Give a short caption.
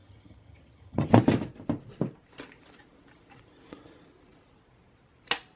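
Dell OptiPlex 7040 mini tower's plastic front bezel being unclipped and pulled away from its metal chassis: clusters of sharp plastic clicks and knocks.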